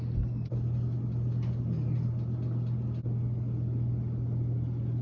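A steady low hum over faint background noise, with a faint click about half a second in.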